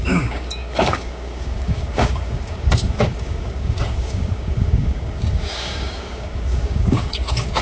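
A suction machine running with a low rumble, drawing water out of a printhead's ink chamber during flushing, with a few sharp clicks and knocks and a brief hiss in between.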